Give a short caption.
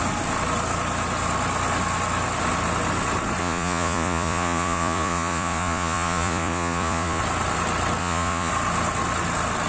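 Farm tractor's diesel engine running steadily as the tractor drives along, heard close up from the driver's seat.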